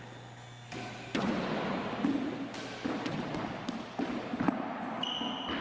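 A squash ball's sharp knocks as it is struck by rackets and hits the walls and floor of the court, about eight in irregular succession, echoing off the hard walls. A brief high squeak comes about five seconds in.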